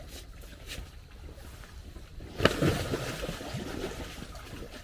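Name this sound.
splash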